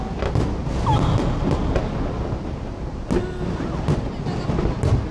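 Fireworks display: aerial shells bursting in an irregular series of sharp bangs, about ten of them.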